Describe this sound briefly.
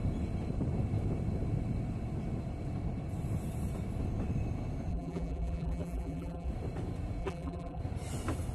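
Passenger train running at speed, heard from a coach just behind its WDP4D diesel-electric locomotive: a steady heavy rumble of the engine and the wheels on the rails, with a faint high whine and a few sharp clicks now and then.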